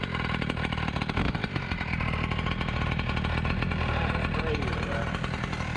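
Small two-stroke gasoline engine of a large-scale RC monster truck running steadily.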